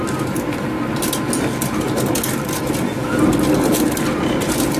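Regional express train running, heard from inside the carriage: a steady rolling rumble with a faint steady hum and irregular light clicks and rattles.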